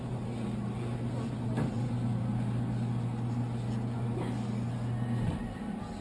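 Claw machine's gantry motor humming steadily as the claw carries a plush owl it has grabbed back toward the prize chute. The motor stops about five seconds in, over a fainter steady electrical hum from the machine.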